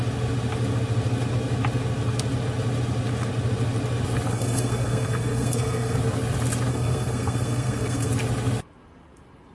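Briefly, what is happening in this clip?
Steady low hum and rumble in the kitchen while a pot of soup boils on an induction cooktop.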